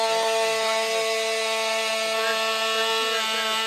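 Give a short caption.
Two-stroke chainsaw at full throttle, boring into and cutting through a large redwood trunk during felling.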